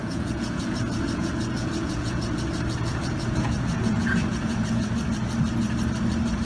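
Cider-press pomace conveyor machinery running steadily as it pushes out the pressed apple pulp: a constant mechanical hum with a fast, even rattle over it.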